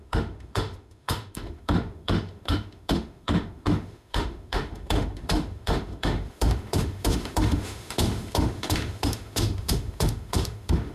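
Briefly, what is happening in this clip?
Hatchet hewing a green walnut blank on a wooden chopping block.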